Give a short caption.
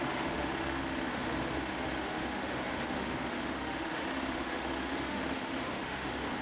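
Hürlimann D70 tractor's diesel engine running steadily under way at an even speed.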